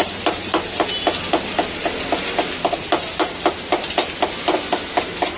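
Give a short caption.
A large knife chopping grilled kokoreç on a wooden cutting board.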